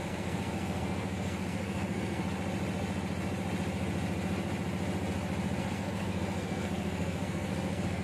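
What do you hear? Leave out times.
Band sawmill running steadily as its blade saws lengthwise through a large log: an even machine hum of layered pitches that holds at the same level throughout.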